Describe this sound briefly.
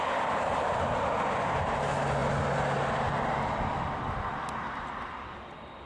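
Boeing 747-8F freighter's four GEnx-2B turbofans at taxi power as it taxis past.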